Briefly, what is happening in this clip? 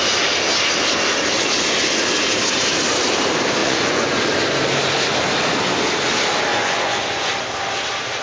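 Alitalia Boeing 777-200ER airliner on final approach, its twin jet engines making a whine over a rumble that grows louder as it comes in. It is loudest as it passes close overhead, the whine sliding slightly lower.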